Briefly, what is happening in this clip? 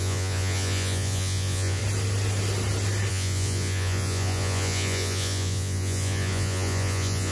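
Dyson Airblade hands-in hand dryer blasting air.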